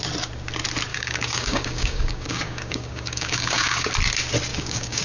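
Box cutter scraping and slicing through plastic packing tape on a cardboard box, with irregular scratchy crackles and tearing of the tape that get a little louder in the last couple of seconds.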